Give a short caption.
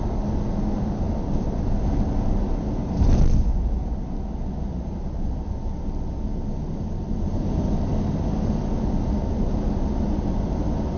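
Steady road and engine noise of a car driving along a street.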